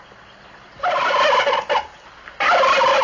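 Turkey gobbling: a gobble ending just after the start, then two more rattling gobbles about a second and a half apart.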